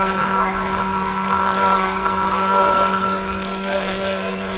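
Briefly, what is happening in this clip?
Small 25.4 cc two-stroke chainsaw engine running steadily at high revs during its break-in, a constant high-pitched drone.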